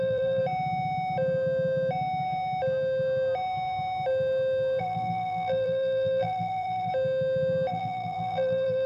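Railway level-crossing alarm sounding a loud two-tone warning for an approaching train, switching between a lower and a higher pitch about every three-quarters of a second. A low rumble runs underneath.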